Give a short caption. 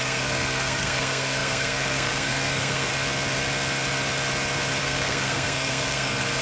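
Four-stroke motorized bicycle engine running under load while riding.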